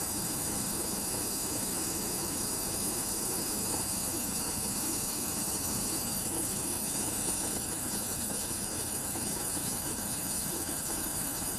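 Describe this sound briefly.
Gas torch flame blowing against a copper lamp shade, a loud steady hiss that does not let up.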